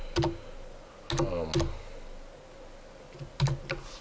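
Computer keyboard keys pressed a few times, each a separate sharp click, with two close together about one and a half seconds in and another pair near the end.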